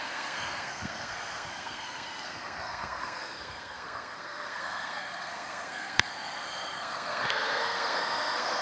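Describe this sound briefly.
Motorized sprayer running steadily, hissing and whining as it pushes liquid through a hose to the base of a date palm trunk.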